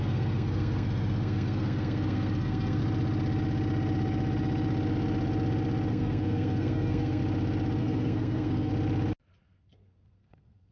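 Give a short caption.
Small boat's engine running steadily while under way.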